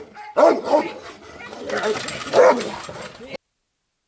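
Dogs barking, mixed with a person laughing. The sound cuts off suddenly shortly before the end.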